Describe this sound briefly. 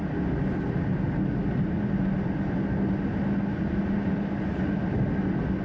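Steady road and tyre noise with a constant hum, heard from inside a car cruising on a highway.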